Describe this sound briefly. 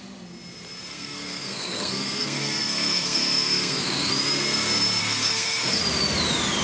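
Corded electric drill boring holes in a wall.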